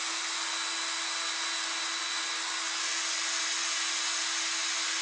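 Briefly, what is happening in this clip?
Cordless drill on its slow speed setting, running steadily as it bores into the head of a damaged cylinder head bolt to drill it out, a steady motor whine over grinding hiss.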